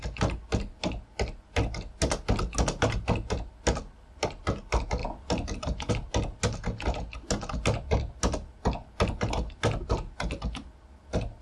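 Typing on a computer keyboard: a quick, uneven run of keystrokes with a few short pauses, stopping shortly before the end.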